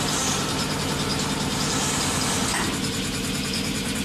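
Industrial multi-needle quilting machine line running: a steady mechanical hum with a few low tones held under it, and a single short click about two and a half seconds in.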